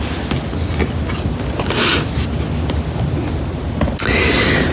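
Tarot cards being handled: a soft swish of a card about two seconds in, then a sharp tap a little after four seconds in as a card is set in place on the display, followed by a faint brief scrape.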